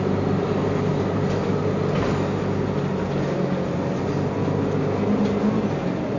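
Engine of a Mercedes-Benz Citaro G C2 articulated bus idling, a steady low drone that swells slightly about five and a half seconds in.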